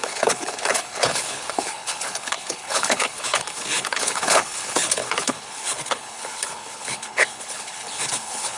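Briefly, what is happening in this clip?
Irregular plastic clicks, taps and knocks as an SUV's interior A-pillar trim panel is handled and pried at to pop its clips loose, a few of them much sharper than the rest.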